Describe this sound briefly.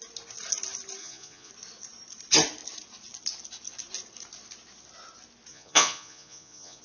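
Two small dogs scuffling in play on a rug.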